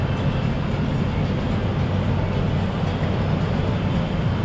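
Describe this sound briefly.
Boat engines running with a steady low drone over a wide rush of noise.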